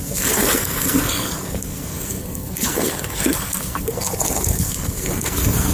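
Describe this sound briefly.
Kayak being paddled.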